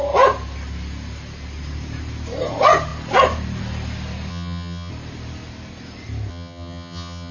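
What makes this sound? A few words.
barking animal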